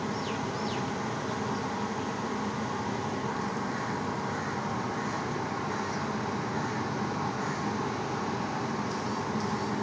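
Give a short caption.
Steady urban street background noise, an even traffic-like hum.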